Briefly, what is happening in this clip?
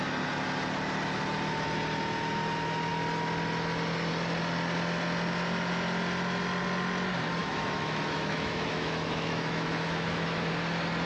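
Ducati Multistrada V2S's V-twin engine running at a steady cruising pace on the move.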